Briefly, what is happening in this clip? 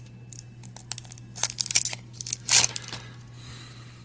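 Foil wrapper of a Pinnacle baseball-card pack and the cards inside being handled: a few short tearing, crinkling rustles. A steady low hum runs underneath.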